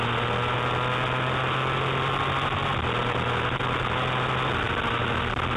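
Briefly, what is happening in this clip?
Honda CBR250RR's four-cylinder engine running hard at high revs, heard onboard at racing speed, its pitch drifting gently up and down over a loud rushing noise.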